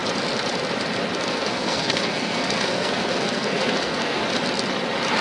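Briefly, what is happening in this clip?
Steady road and wind noise of a car cruising at highway speed, heard from inside the cabin.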